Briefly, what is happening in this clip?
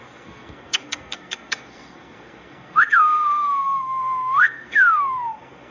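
Indian ringneck parrot whistling.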